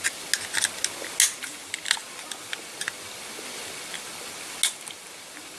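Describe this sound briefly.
Small screwdriver scraping and clicking against the rivets and metal body of a diecast toy truck as it is worked loose, with the model knocking lightly in the hands. Irregular sharp clicks and scratches come in clusters, with short quiet gaps.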